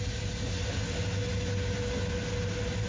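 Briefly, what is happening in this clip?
PKP Cargo ET22 electric locomotive running with a freight train, heard from the cab: a steady rumble of wheels on rail and machinery with a held tone.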